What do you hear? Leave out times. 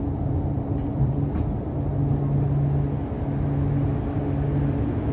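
Steady machinery hum with a low droning tone, the cold store's refrigeration plant running.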